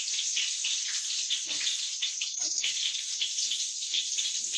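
Pounded garlic and ginger sizzling and crackling in hot oil as they are sautéed in a pan. It is a steady frying hiss thick with small pops.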